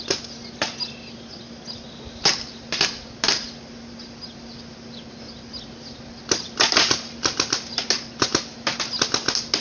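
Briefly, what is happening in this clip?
Paintball markers firing: scattered sharp pops coming in quick runs.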